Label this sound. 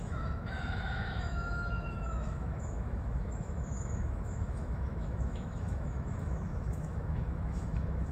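rooster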